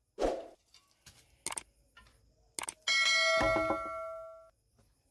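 Metal snake hook and leaning stone slabs knocking together as the slabs are shifted: a short scrape, a few sharp knocks, then a clang about three seconds in that rings on for over a second.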